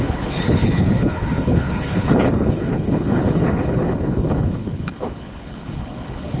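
Railroad grade-crossing warning bell ringing steadily with the flashers active, over the low rumble of a passing freight train; the bell stops about two and a half seconds in as the crossing clears and the gates get ready to rise.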